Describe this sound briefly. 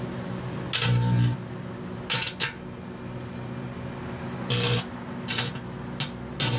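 Microwave oven running with a steady mains hum from its magnetron transformer, and a few faint clicks.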